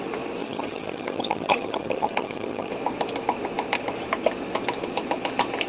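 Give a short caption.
Worcestershire sauce being poured from its bottle into a measuring cup.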